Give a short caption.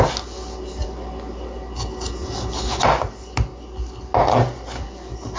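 Chef's knife cutting a tomato on a cutting board.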